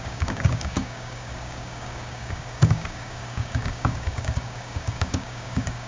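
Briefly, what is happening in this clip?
Computer keyboard being typed on in irregular bursts of keystrokes, over a low steady hum.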